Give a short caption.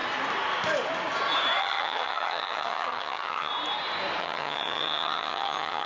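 Volleyball match in a large sports hall: a constant hubbub of many players' and spectators' voices, with the thumps of the ball being hit and landing.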